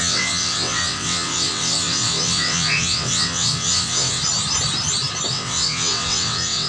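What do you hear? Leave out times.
Continuous fast, high-pitched chirping, evenly repeated, over a steady high tone.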